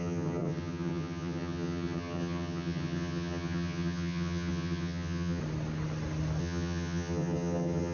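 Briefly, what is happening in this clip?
Boat motor running at a steady pitch as the boat travels on the river.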